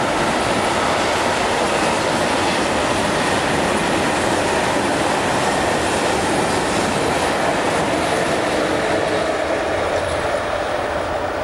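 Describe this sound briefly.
Freight train of mixed wagons rolling past at close range.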